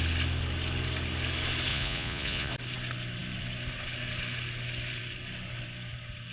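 Outrigger fishing boat under way: water rushing and splashing along the hull and outrigger, with a steady low engine hum underneath, slowly getting quieter.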